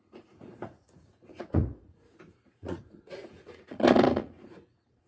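Handling noises from a wooden boat console and steering helm being worked by hand: scattered knocks and light rattles, a heavy thump about two seconds in and a louder half-second noise a little after four seconds.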